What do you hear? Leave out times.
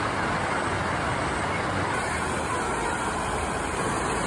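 Shallow river rushing over rocks and rapids: a steady, even rush of flowing water. The sound changes abruptly several times as short clips are cut together.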